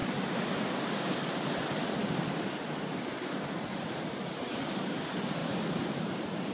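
Choppy waves breaking and washing against a concrete seawall, a steady rushing, hissing surf without let-up.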